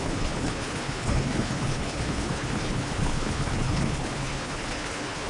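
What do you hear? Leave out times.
Steady rain falling in a city street, a continuous even hiss.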